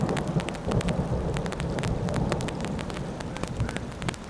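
Rain falling during a thunderstorm, with many separate drop impacts close to the microphone. A low rolling rumble of thunder swells about half a second in and fades toward the end.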